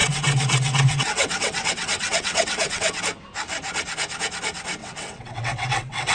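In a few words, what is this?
hand tool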